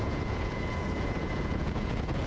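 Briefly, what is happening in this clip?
Steady helicopter noise: rotor and turbine running with a steady high whine over a dense rumble.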